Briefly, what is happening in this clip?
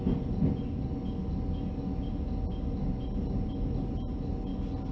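Interior of a JR Hokkaido H100 diesel-electric railcar running along the track, a steady low rumble with a constant hum.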